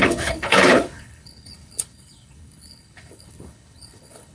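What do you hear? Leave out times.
Plastic washing-machine control panel and timer parts being handled.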